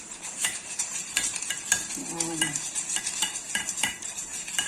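Wire whisk beating a thick flour-and-cornstarch batter in a glass bowl: the wires clink against the glass in quick, fairly regular clicks, about three a second, as the lumps are whisked out to make it smooth.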